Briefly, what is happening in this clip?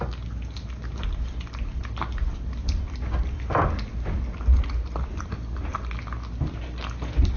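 Two cats eating wet food from glass bowls: soft, steady chewing and smacking with many small wet clicks, broken by a few louder sharp knocks.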